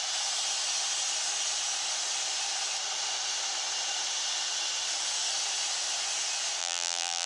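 Sawmill band saw running and cutting through timber, a loud, steady, even noise with no breaks.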